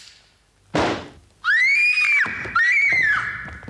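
A sharp crack about a second in, then two shrill, high-pitched cries, each rising and falling and lasting under a second, as a man collapses to the floor on stage.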